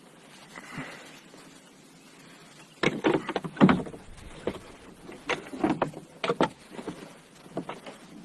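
A run of irregular knocks and thumps on a plastic kayak hull, starting about two and a half seconds in and lasting about five seconds, the loudest about three and a half seconds in.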